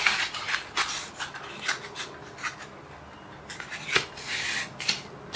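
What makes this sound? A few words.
foam tray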